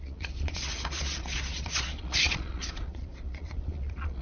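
Trading cards rubbing and sliding against each other as a small stack from a booster pack is handled and turned over by hand: soft, scattered papery scrapes.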